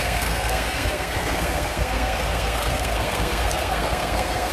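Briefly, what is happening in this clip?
Gleaner S77 combine running under load as it picks up a swath of oats.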